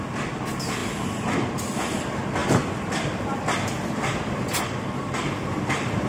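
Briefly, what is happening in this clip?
Automatic corrugated-carton folding, gluing and stitching machine running in production: a steady mechanical din with a dense run of sharp, irregular clacks as the board sheets are fed and carried through.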